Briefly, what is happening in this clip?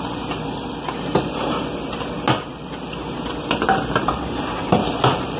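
Greens cooking in a stainless steel pot with a steady low sizzle, broken by about ten sharp clinks and knocks of dishes and a fork being handled.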